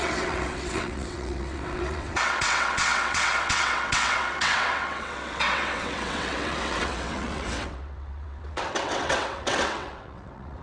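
Oxy-acetylene torch hissing steadily as it heats the end of a steel rivet. About two seconds in comes a run of about eight sharp hammer blows on the rivet, a few a second, and near the end a few more sharp blows. The blows are setting a hot rivet.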